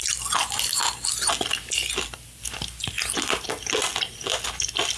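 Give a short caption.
Chewing and crunching Nerds Rope candy: the small hard Nerds pieces coating a gummy jelly rope crack between the teeth in a dense, irregular run of crunches.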